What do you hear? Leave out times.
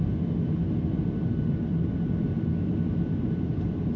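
Steady jet airliner cabin noise on the landing approach: engine and airflow noise from a window seat beside the engine. A faint steady high whine rides over the low noise.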